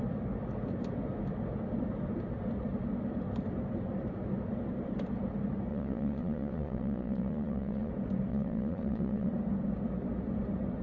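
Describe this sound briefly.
Car running on the road, heard from inside the cabin: a steady low engine hum with road and tyre rumble, and a few faint ticks.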